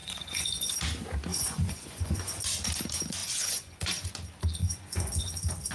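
A cat playing with a feather teaser toy on a wooden floor: irregular knocks, taps and scrapes as paws and the toy hit and slide on the floorboards.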